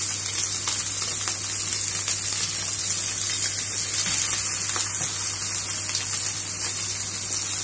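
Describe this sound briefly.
Egg-dipped pollock fillet pieces frying in sunflower oil in a hot frying pan.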